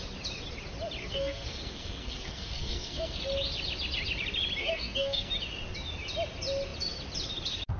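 Birds chirping and calling in a forest chorus, a rapid high chatter with a low two-note call repeating about every one and a half seconds. The sound cuts off abruptly near the end.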